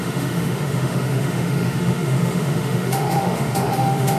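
Alpha 77SX linear amplifier running with a steady hum and fan noise. About three seconds in, a tone starts beeping on and off in short pulses with small clicks as the transmitter is keyed and the amplifier puts out around 5 kW into a dummy load.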